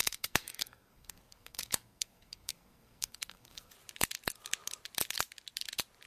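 Plastic puzzle pieces of a black holey megaminx clicking and clacking as it is handled and its pieces are pushed back into place: a piece keeps popping out. Irregular sharp clicks, some in quick runs, with short scraping rustles between them.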